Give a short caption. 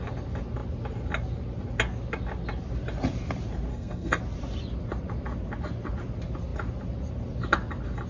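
Scattered faint clicks and light scrapes of a new oil filter being threaded on by hand under a Ram 1500, a few sharper ticks standing out, over a steady low background hum.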